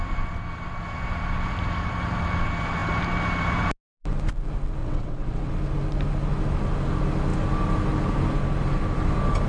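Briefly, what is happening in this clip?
Claas tractor's diesel engine working under load while pulling a plough, with a steady high whine. After a brief cut, a Fendt tractor's diesel engine runs at steady revs while driving a Bergmann manure spreader.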